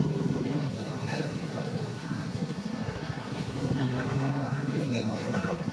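Street sound: a motorcycle engine running steadily, with people's voices talking over it.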